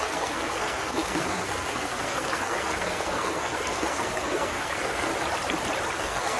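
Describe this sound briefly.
Shallow, rocky forest creek flowing over stones.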